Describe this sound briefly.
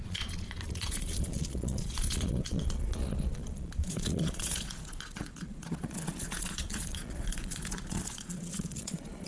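Keys jangling, with irregular clicks, knocks and rustling handling noise.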